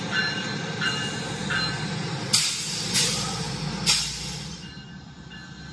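Train sounds: a steady rumble of wheels on track with short recurring squeals, and three brief hissing bursts between about two and a half and four seconds in, after which the sound gets quieter.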